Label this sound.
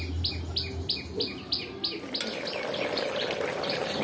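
bird; cooking pot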